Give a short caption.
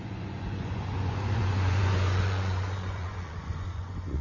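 Heavy fire-truck engines running steadily at low revs.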